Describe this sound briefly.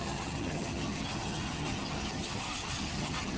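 A ZCU-30 diesel-electric locomotive passes close by.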